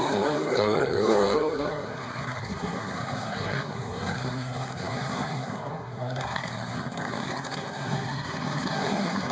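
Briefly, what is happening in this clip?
Several demolition derby cars' engines running and revving together.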